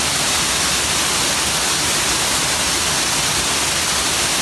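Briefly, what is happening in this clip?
Stream water rushing over rocks below a waterfall, a loud steady hiss.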